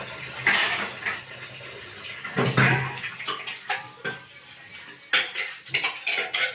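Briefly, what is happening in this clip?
Stainless-steel utensils clattering and clinking in a sink as they are scrubbed and rinsed, with sharp metal knocks and short splashes of running water.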